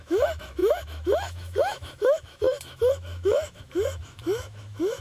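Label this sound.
human voice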